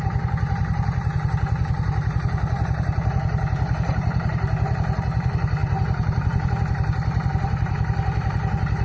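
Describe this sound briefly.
A motor vehicle's engine running steadily at an even speed, with a low, continuous drone.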